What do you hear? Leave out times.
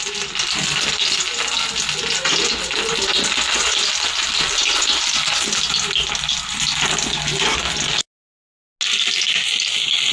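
Hot oil sizzling and crackling in an aluminium kadhai as squares of steamed rice-flour dough are shallow-fried.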